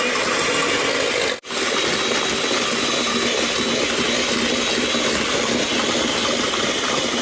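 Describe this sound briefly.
Egg whites being beaten hard in a bowl to a froth.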